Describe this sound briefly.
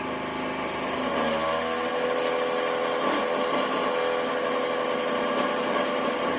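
A small airbrush compressor running with a steady hum.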